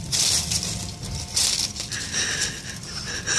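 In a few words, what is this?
rustling leaves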